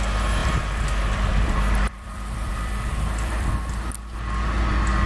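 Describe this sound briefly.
A Case IH tractor's diesel engine and the sugar beet harvester it pulls, running with a steady mechanical drone and a few constant whining tones. A heavy low rumble of wind on the microphone sits under it, and the sound shifts abruptly a couple of times.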